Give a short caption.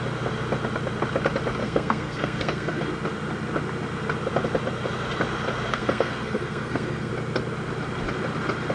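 Fishing boat's engine running steadily, with scattered clicks and knocks over it.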